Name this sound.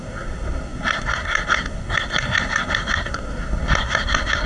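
airsoft pistol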